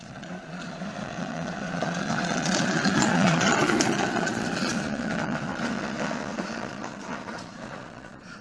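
A children's plastic ride-on electric toy car rolling over asphalt with a rattling rumble from its hard plastic wheels and drive. It grows louder as it passes close, about three and a half seconds in, then fades as it moves away.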